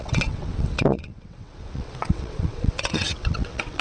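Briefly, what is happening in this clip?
A knife clicking and scraping on a wooden chopping board resting on a wire rack, as chopped sausage is scraped off the board into an enamel bowl. Scattered light clinks and knocks.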